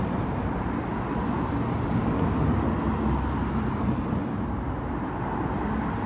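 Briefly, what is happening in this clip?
Race-convoy team cars with bikes on their roof racks passing one after another, engine and tyre noise swelling and fading.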